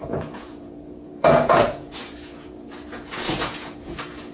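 Pots and dishes being handled on a kitchen counter: two sharp clanks about a second in, then lighter knocks and a brief rustle.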